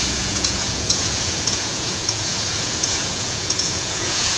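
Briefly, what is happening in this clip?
Light scattered clicks and scrapes of a metal spatula against a metal kadai while vegetables are stirred, over a faint steady hiss from the pan.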